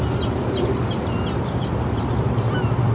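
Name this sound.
gull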